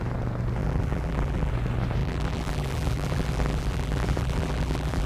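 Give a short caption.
Background noise of an old film soundtrack: a steady low hum under hiss and fine crackle.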